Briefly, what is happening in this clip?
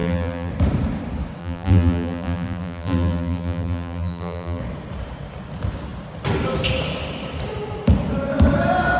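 Basketball bouncing on a hardwood gym floor as players dribble, with short high sneaker squeaks and players calling out, all echoing in a large hall.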